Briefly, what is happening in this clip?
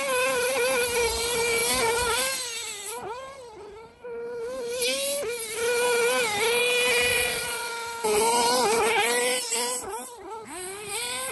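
Tamiya Nitrage 5.2R's FR-32FX 5.2cc nitro engine revving, its pitch rising and falling again and again.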